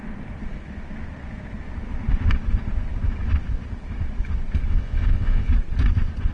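Mountain bike rolling fast along a dirt single track: a steady low rumble from the tyres and wind on the microphone, with the bike rattling and clattering over rocks in the second half, loudest about five and a half seconds in.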